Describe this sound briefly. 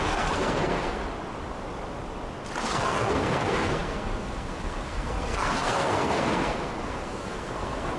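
Small ocean waves breaking and washing up a sandy beach.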